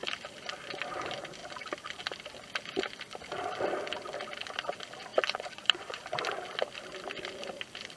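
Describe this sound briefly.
Underwater sound picked up through a small action camera's waterproof housing while snorkeling: a muffled watery hiss full of small crackling clicks.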